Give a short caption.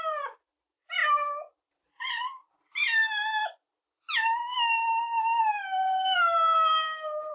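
Cats meowing over and over.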